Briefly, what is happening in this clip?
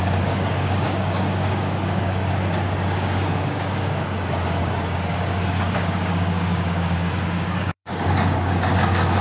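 Large crawler bulldozers' heavy diesel engines running steadily under load, with other mining machines working in the first part.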